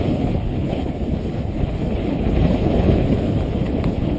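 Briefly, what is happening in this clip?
Wind buffeting the microphone of a helmet-mounted camera, mixed with the rumble of bicycle tyres rolling over a dirt fire road.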